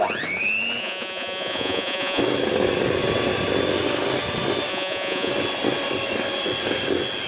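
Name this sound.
hand mixer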